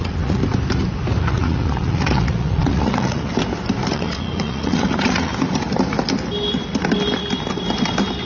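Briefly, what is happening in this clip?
Busy street-stall noise: many irregular knocks and clatters over a steady street background, from the vendor working a rotating frozen metal drum with a ladle.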